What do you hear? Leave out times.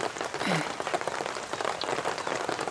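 Hot oil sizzling and crackling steadily around folded maida-dough pastries (madakku) deep-frying in a pan.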